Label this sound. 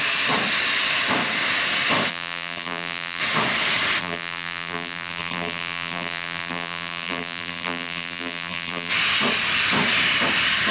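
steam locomotive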